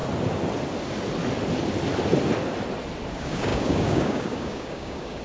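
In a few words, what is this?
waves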